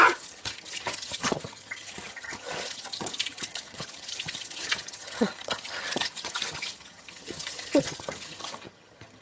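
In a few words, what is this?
laughter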